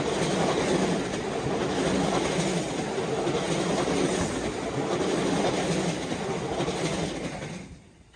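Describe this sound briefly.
Kintetsu 5800 series electric train running by, its wheels clacking over the rail joints.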